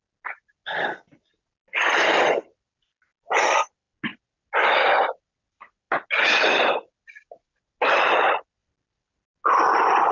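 A man breathing hard from exertion during lunge reps: about six forceful, breathy exhales, one every second and a half or so, with quiet between them.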